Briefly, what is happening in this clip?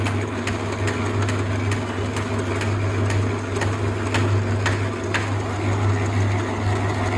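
Portable drum concrete mixer running on its electric motor, a steady low hum that does not let up.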